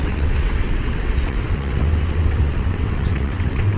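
City street noise: a steady low rumble of traffic.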